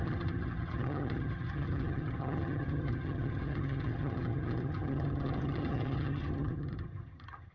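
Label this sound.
aircraft engine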